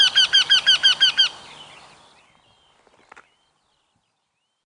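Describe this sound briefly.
Eurasian wryneck calling.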